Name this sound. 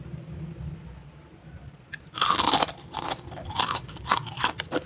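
crunchy food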